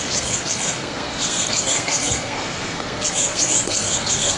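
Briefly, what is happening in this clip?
Small birds chirping in short, rapid clusters of high notes over a steady hiss of outdoor background noise.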